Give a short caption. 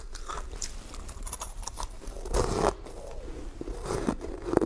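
Close-up crunching and biting into colored sweet ice, a dense run of sharp crackles and crunches with chewing, from a mouth working through the frozen dessert.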